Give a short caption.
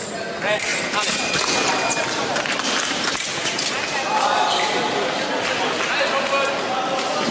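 Foil fencing: many sharp clicks of blades meeting and knocks of shoes stamping on the piste, under a steady murmur of voices in a large, echoing hall.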